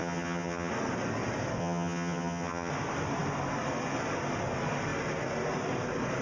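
Propane shrink-wrap heat gun running with a steady, loud rushing noise of its flame as the shrink-wrap film is heated.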